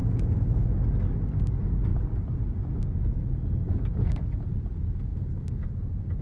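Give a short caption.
Steady low rumble of a car on the road, heard from inside the cabin, with a few faint light ticks.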